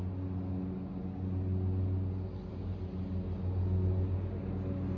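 Lawn mower engine running steadily, a low droning hum that swells louder and eases off a couple of times.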